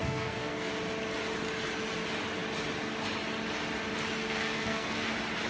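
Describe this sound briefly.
Automatic horizontal waste-paper baler with its chain feed conveyor running: a steady machine drone with a few held humming tones.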